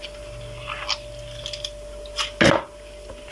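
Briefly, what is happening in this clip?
Chopped leek and celery being tipped and scraped into a plastic food-processor bowl: a few scattered knocks and rustles.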